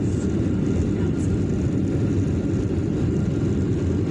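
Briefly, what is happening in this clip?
Boeing 737 airliner's cabin noise during the landing rollout: a loud, steady low rumble of the jet engines and the wheels on the runway, heard through the cabin.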